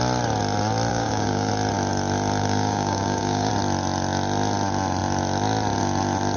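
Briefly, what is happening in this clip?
Chainsaw cutting through firewood logs, running at high revs.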